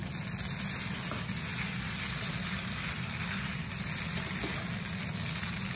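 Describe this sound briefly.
Rice noodles and vegetables sizzling steadily in a nonstick pan as they are stir-fried with a spatula, with a few light taps and scrapes of the spatula against the pan.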